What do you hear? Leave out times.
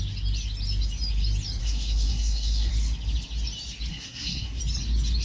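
Many small birds chirping continuously in the background, over a steady low rumble.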